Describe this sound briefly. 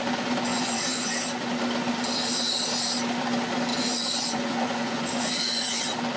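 A hand file scraping against the edge of a cast backing plate turning in a lathe, breaking its corners.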